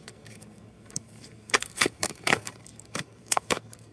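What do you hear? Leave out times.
Thick pink slime squished and kneaded by hand, making dense crackling and popping clicks in quick bursts with short pauses between.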